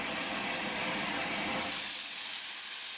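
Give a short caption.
Steam locomotive Battle of Britain class No. 34081, an unrebuilt Bulleid Pacific, hissing loudly with escaping steam.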